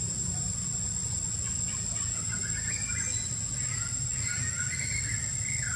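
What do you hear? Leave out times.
Steady high-pitched insect chirring over a low steady rumble.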